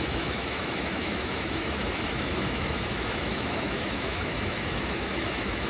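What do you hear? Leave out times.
Steady rush of a waterfall: an even, unbroken noise that holds the same level throughout.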